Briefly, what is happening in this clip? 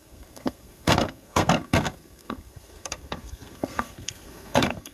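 Meat cleaver chopping a duck carcass on a wooden block.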